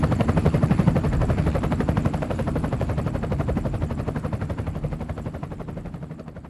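Helicopter rotors chopping in a fast, even beat, from several helicopters passing overhead in formation, fading steadily as they move away.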